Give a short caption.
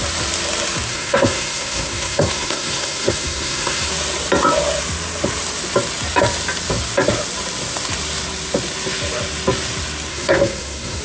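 Diced bell peppers, carrots and onion sautéing in butter in a nonstick frying pan: a steady sizzle, with a wooden spoon clacking and scraping against the pan as the vegetables are stirred.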